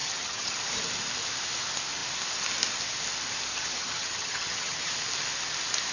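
Chopped onions and masala-stuffed brinjals frying in oil in a nonstick pan: a steady, gentle sizzle with a few small ticks of spattering oil.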